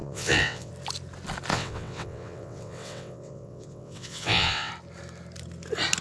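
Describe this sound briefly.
A gillnet being worked by hand on the ice, a fish being pulled free of the wet mesh, heard as scattered crunches and clicks of ice, snow and net. A steady low hum runs underneath.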